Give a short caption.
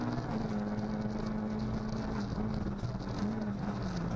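Ford Fiesta R2 rally car's engine heard from inside the cabin at racing pace on a gravel stage.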